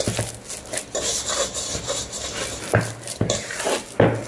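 Hand kneading soft burger-bun dough in a stainless steel bowl: dough rubbing and squishing against the metal, with two sharper knocks about three and four seconds in.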